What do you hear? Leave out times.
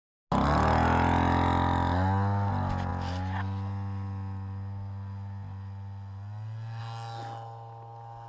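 A 45cc Husqvarna chainsaw engine in a large RC model plane, running at steady high throttle.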